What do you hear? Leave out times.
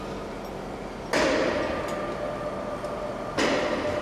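Metal clanks and knocks from a Geminis GT5i lathe's quick-change turret being raised on a hoist chain off the carriage, each ringing briefly.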